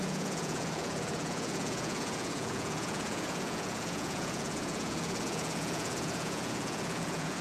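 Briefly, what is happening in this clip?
Sikorsky VH-60N Marine One helicopter running on the ground with its rotor turning: a steady noise of its twin turboshaft engines with fast, even rotor chop.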